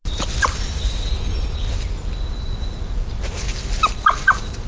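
European badger cubs squeaking: short, high calls, two just after the start and three in quick succession about four seconds in, over a low steady background noise.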